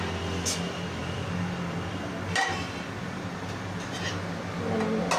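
A few sharp metallic clinks and knocks from a large aluminium cooking pot being handled on the stove, each with a brief ring, and a quick cluster of them near the end, over a steady low hum.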